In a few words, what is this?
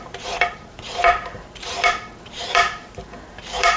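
vegetable peeler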